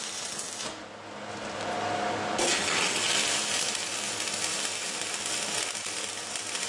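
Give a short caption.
Shielded metal arc (stick) welding with an Esab 215ic and 3/32-inch electrodes: the arc's steady crackling hiss in short beads. It stops and restarts a few times.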